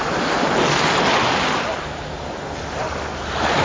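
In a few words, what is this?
waves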